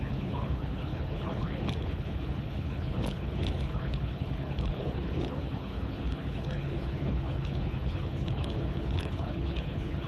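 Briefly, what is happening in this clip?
Cabin sound of a Walt Disney World Mark VI monorail train running along its beam: a steady low rumble and electric motor hum, with scattered clicks and rattles.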